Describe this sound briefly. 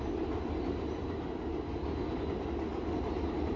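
A train running on rails, heard as a steady rumble.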